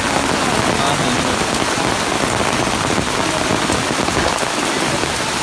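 Steady rain falling on coffee shrubs and wet foliage: an even hiss of drops, with a few sharper individual drop hits about two and a half seconds in.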